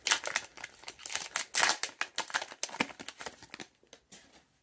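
Foil wrapper of a Kayou Naruto tier 4 booster pack crinkling and tearing by hand as it is opened and the cards are pulled out. An irregular crackling rustle that thins out and stops about a second before the end.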